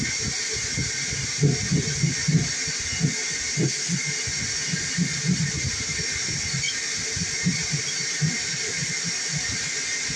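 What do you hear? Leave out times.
Vacuum cleaner running steadily with a hiss, its hose held up to a hole cut in a drywall ceiling, sucking up the debris.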